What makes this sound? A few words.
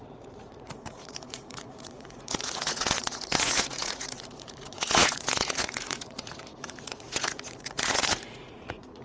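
card pack wrapper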